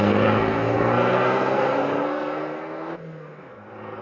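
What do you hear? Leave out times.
Alfa Romeo MiTo's engine revving and accelerating through the gears.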